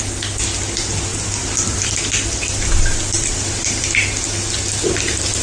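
Oil spitting around a semolina-coated fish steak shallow-frying in a pan: faint sizzling with scattered, irregular sharp pops. There is a soft low thump about halfway through.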